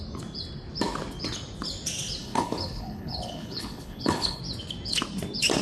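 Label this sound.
tennis ball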